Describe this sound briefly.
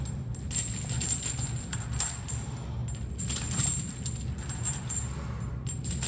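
Heavy lifting chains hanging from a loaded barbell jingling and clinking during bench-press reps.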